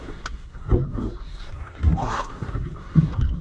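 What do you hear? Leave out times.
Handling noise on a small fishing boat while a fish is fought on rod and reel: irregular scrapes and knocks over a low steady rumble.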